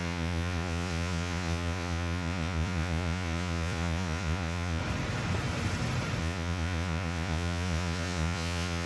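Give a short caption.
A steady low rumbling noise.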